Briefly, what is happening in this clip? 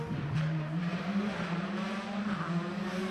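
Rally cars driven flat out one after another on a tarmac stage, their engines revving high and dropping sharply through gear changes and lifts off the throttle.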